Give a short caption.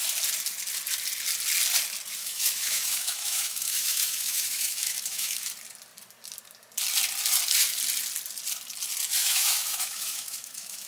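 Wet, splashy food-prep sounds as aged kimchi is squeezed and handled in plastic-gloved hands, coming in several stretches.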